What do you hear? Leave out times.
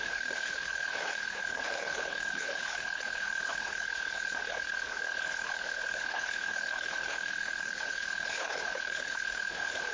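Frog chorus: a steady, high-pitched trill held throughout, with irregular croaks scattered over it.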